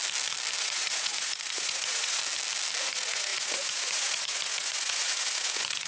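Ground-launched firework cake firing comets with crackling tails: a loud, dense, continuous crackle of many small pops.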